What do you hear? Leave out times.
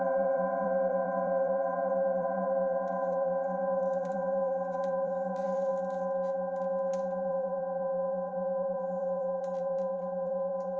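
Metal singing bowls ringing on after being played: a low hum with several higher tones above it, pulsing with a steady wobble and slowly fading.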